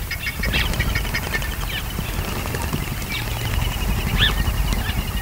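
Birds calling in fast chattering trills over a steady low rumble.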